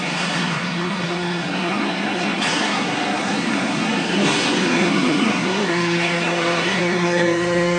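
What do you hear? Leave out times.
Auto-tie hydraulic baler running: a steady machine hum with several pitched tones from its hydraulic drive, with a few sharp clicks from the wire-tying mechanism.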